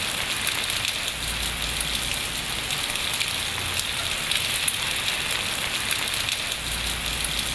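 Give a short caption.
Rain falling onto a water surface, a steady dense patter and hiss, with occasional low rumbles.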